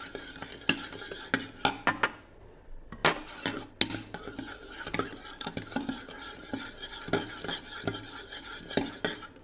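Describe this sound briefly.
Metal utensil beating a pudding batter of milk, egg and sugar in a bowl by hand, with quick, irregular clinks and scrapes against the bowl.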